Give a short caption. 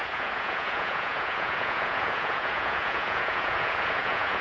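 Studio audience applause, starting suddenly and holding steady.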